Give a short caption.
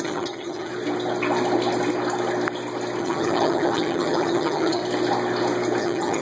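Aquarium sponge filters driven by air, their airlift tubes bubbling and splashing water in a steady stream, over a steady low hum.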